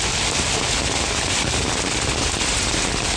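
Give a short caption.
Heavy summer downpour on a paved street: a dense, steady hiss of rain splashing on wet pavement and puddles.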